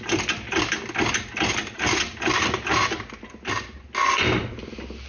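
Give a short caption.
Hydraulic shop press being pumped down onto a glass bottle full of crumpled aluminium foil, with an irregular run of clicks and creaks.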